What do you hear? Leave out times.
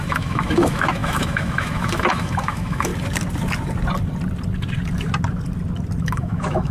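Water dripping and splashing as a wet fishing net is hauled hand over hand over the side of a small boat, with scattered sharp knocks against the hull over a steady low background noise.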